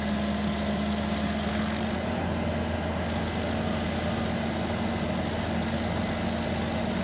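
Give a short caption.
Rayco RG74 stump grinder running steadily while its cutter wheel grinds into a wooden stump, with a noisy spray of chips over the engine note.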